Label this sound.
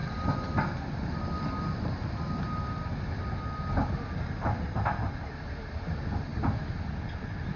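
bulldozer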